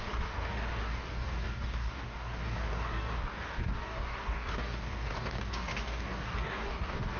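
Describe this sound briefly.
A cloth pad rubbing over a vinyl sticker to press it onto a Sintra PVC foam board, with scattered clicks of handling, over a steady low rumble.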